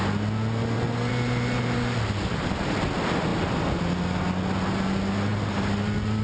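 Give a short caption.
Snowmobile engine running at speed.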